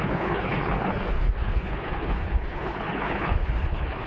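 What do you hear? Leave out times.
Airbus A380's four Rolls-Royce Trent 900 jet engines running at taxi power: a steady rushing noise as the airliner taxis.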